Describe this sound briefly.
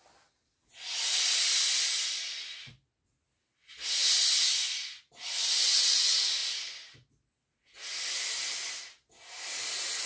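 Hand air pump inflating an Intex Wave Rider GP500 inflatable jet ski.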